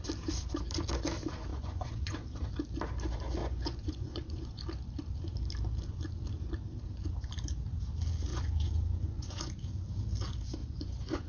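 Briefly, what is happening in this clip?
Chewing and biting of fried Spam and egg close to the microphone: steady mouth sounds with many small clicks and smacks, over a low steady hum.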